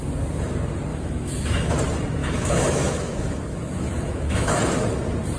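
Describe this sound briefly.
Front-load garbage truck's diesel engine and hydraulics running steadily while a raised cardboard dumpster is shaken out over the hopper.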